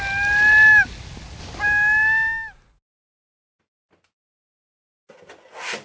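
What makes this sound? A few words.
animal call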